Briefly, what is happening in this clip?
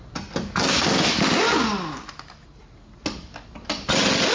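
Pneumatic impact wrench taking off wheel lug nuts in three bursts of hammering. Each burst ends in a falling whine as the air motor spins down.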